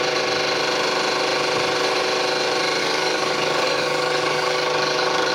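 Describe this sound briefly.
Hydraulic power pack, its electric motor and pump running steadily and driving an MB 84 hydraulic motor on a run test: an even machine hum with several fixed tones that does not change.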